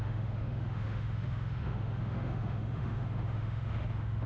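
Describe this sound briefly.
Motorcycle engine running while riding along, a steady low drone, with wind rushing over the microphone.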